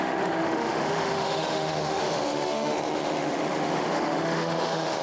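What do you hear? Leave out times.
Racing kart engines running hard on a dirt track.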